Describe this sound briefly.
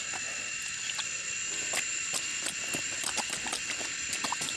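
Rubber boots stepping through wet paddy-field mud: an irregular run of squelches and wet smacks. Two steady high-pitched tones run underneath.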